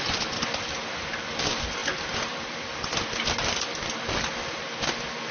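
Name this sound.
bicycle derailleur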